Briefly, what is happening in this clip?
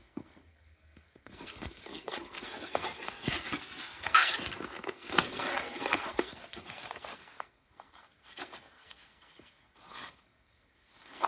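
Hands handling a coated-canvas tote bag with leather trim, its fabric dust bag and cardboard box: irregular rustling and soft taps, broken by a few sharp clicks and short quiet gaps.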